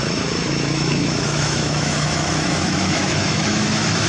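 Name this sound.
engine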